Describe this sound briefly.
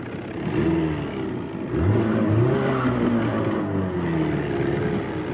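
Evinrude 25 hp outboard motor running and pushing a jon boat along. It comes in as a few short stretches split by gaps of silence.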